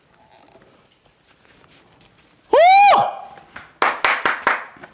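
A sudden shrill yelp about halfway through, rising and then falling in pitch, followed by about a second of quick scuffling and flapping noises as bats take flight in the rock cave.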